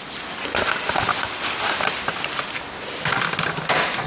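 A series of short, sharp clicks and knocks, about eight spread over three seconds: handling noise.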